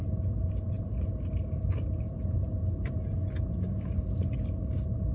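Steady low rumble and faint hum of a parked car running, heard from inside the cabin, with a few faint clicks of chewing.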